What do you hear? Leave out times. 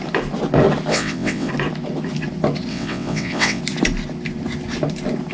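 Scattered clicks and knocks of a small plastic-and-metal RC rock crawler chassis being handled and turned over on a wooden bench while its servo wire is worked out through a slot.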